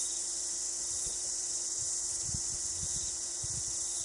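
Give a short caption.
A steady high-pitched chorus of insects.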